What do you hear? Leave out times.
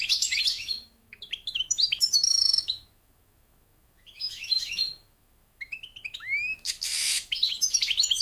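European goldfinch singing.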